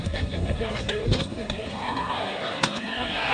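Indistinct voices of players and spectators calling and shouting at an outdoor football match, with a louder rising shout near the end, over a steady low rumble.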